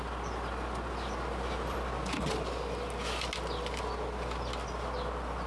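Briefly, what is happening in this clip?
A steady low rumble throughout, with a few short sharp knocks of wood.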